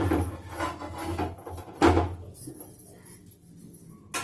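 Steel kitchen utensils clinking and scraping: a metal turner on a dosa tawa and a steel ladle knocking in a steel bowl, in a few sharp strikes, the loudest about two seconds in and another near the end.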